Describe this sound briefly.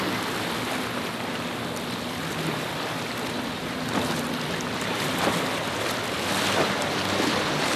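Boat engines droning as small powerboats run through choppy inlet water, the pitch of the drone shifting now and then, over the steady hiss of wave wash and spray.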